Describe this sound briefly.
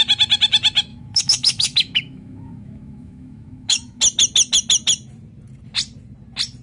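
Male long-tailed shrike (cendet) calling in breeding condition.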